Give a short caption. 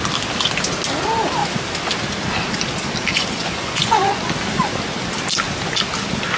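A metal spoon clinking and scraping against a stainless steel bowl while noodles are mixed and eaten.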